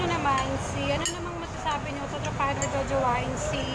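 Spoons and forks clinking against plates during a meal, with a sharp clink about a second in, under low conversation.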